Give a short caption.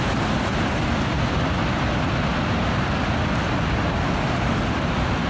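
Niagara Falls rushing.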